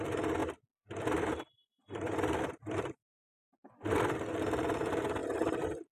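Electric domestic sewing machine stitching fabric, running in short bursts of under a second with brief stops between, then a longer run of about two seconds.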